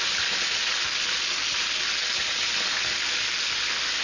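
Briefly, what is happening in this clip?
Boiled chicken pieces deep-frying in hot oil in a wok.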